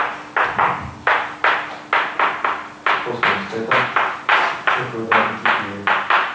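Chalk writing on a blackboard: a quick, uneven run of sharp tapping and scratching strokes, about two or three a second, as an equation is written out.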